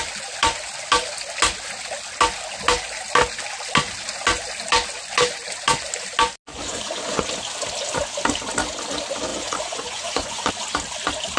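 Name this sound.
knocking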